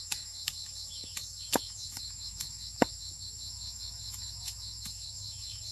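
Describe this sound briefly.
Insects trilling in a steady high-pitched chorus over a low steady hum, with scattered sharp clicks and knocks throughout.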